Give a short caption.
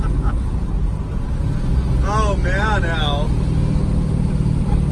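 Heard from inside the cabin, a 1968 Camaro's 700-plus-horsepower engine under way on the road.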